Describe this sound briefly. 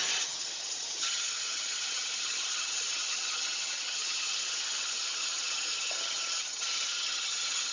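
3000 W Senfeng SF6035T fiber laser pipe cutter cutting a steel I-beam: a loud, steady hiss of gas jetting from the cutting nozzle, with a faint steady tone underneath.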